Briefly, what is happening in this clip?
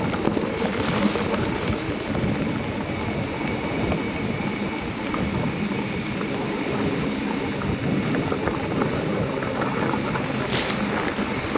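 Mountain bike ride on a dry dirt singletrack: a steady rush of wind on the microphone mixed with tyre noise on the dirt, with a few short knocks along the way.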